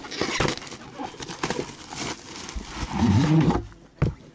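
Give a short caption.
Hands opening a sealed trading-card box: rustling of plastic and cardboard with several sharp clicks and snaps.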